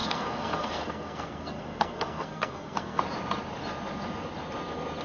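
Hand tools clicking and knocking against the engine parts of a riding mower as bolts are worked loose, a string of short sharp clicks, most between about one and a half and three and a half seconds in, over a steady background hum.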